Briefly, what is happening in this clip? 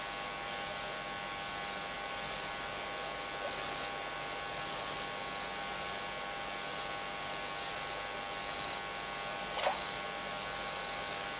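Cricket chirping at night.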